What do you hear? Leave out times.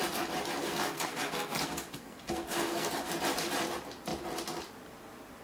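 A painting tool rubbing and scrubbing against a painted wall in repeated strokes.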